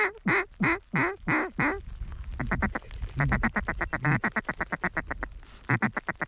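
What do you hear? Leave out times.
Canada goose call blown in strings of short honks and clucks.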